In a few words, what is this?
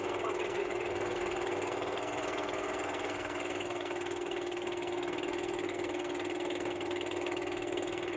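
boat engine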